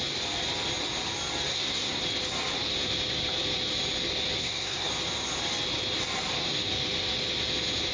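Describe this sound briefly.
Sliding table saw cutting a glued-up blank of ash and thermally treated ash.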